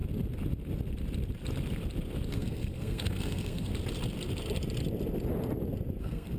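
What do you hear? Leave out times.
Wind buffeting a helmet-mounted action camera's microphone at speed on a downhill mountain bike, mixed with tyres crunching over loose gravel and the bike's rattle and clatter over rough ground.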